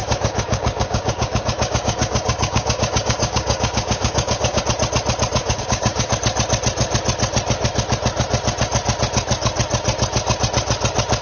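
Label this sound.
motorcycle engine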